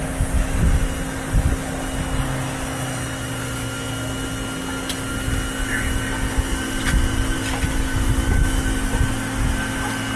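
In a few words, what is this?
microphone rumble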